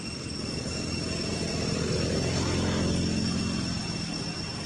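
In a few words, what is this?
engine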